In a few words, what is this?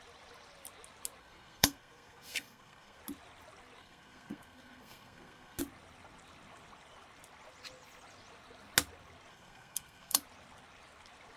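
building bricks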